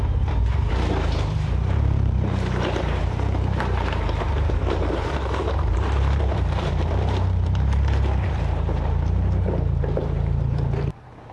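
Off-road vehicle driving: a steady low rumble of engine and tyres with scattered knocks and rattles, cutting off suddenly near the end.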